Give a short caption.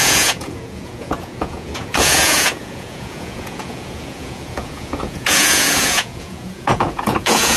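Cordless drill-driver backing out the rusted screws of a TV's rear cover, running in about ten short bursts with pauses between them.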